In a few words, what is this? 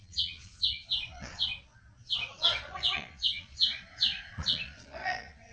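bird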